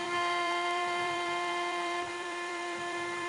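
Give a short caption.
1.5 kW CNC router spindle running at speed with a steady high-pitched whine while its bit engraves an acrylic cylinder.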